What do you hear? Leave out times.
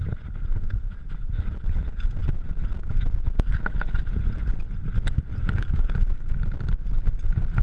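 Mountain bike ridden fast down dirt singletrack: steady low rumble of wind and tyres, with frequent clicks and rattles from the bike over bumps.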